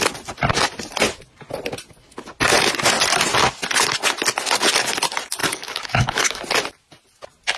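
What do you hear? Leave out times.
Paper and foil treat packaging torn open and crinkled by hand. There are three long stretches of tearing and rustling with short pauses between them.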